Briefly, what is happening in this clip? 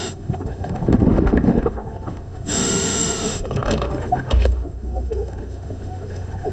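Scuba diver breathing through a regulator underwater.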